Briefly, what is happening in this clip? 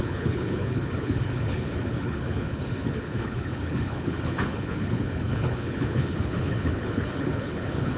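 Long freight train of covered box wagons rolling past, a steady rumble with the clickety-clack of wheels over rail joints and occasional sharp knocks.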